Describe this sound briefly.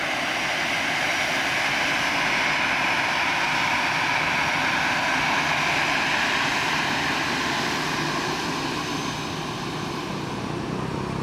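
Airliner engines running loud and steady, with a whining tone over the roar.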